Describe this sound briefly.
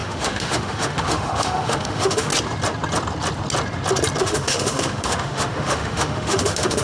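Antique stationary engine running steadily and driving a pump, with a fast, even clatter of knocks over a low hum.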